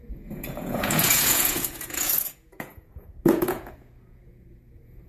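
A homemade Rube Goldberg machine running: small hard pieces rattle and clatter for about two seconds. A couple of clicks follow, then a sharp clatter a little before the middle of the second half, as the marble drops into a plastic bin.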